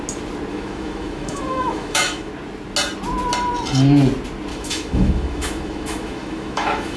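Metal grooming comb clicking and clinking as it is worked through a Persian cat's long coat, with one short, low vocal sound about three and a half seconds in.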